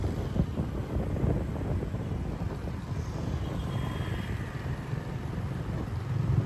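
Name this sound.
vehicle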